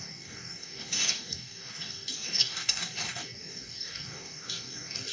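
Small irregular clicks and crackles of hands breaking up and handling dried lentil dumplings (bori) over a plate, loudest about a second in and again between two and three seconds in.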